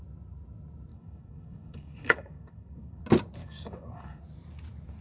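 Knife cutting asparagus stalks on a board: two sharp knocks about a second apart, then a few lighter clicks.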